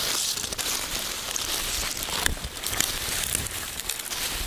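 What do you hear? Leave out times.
Footsteps crunching and crackling through dry leaf litter and pine needles, with rustling in between.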